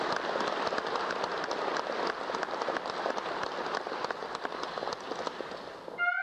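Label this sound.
applause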